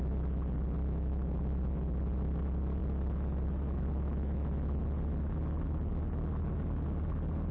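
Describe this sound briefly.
Motorcycle engine running loud and steady while riding at road speed, a low drone with a rushing noise over it.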